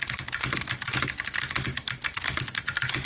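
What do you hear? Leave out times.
Fast typing on a 60% mechanical keyboard with Outemu Gold click-jacket clicky switches in an aluminium case and plate: a dense run of high-pitched, plasticky clicks and clacks, which the reviewer calls absolutely atrocious.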